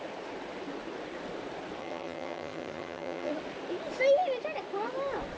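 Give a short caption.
Steady rush of a shallow rocky creek running over stones.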